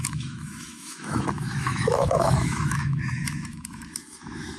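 Scraping and rubbing close to the microphone, with scattered small clicks and a louder stretch of scraping about two seconds in.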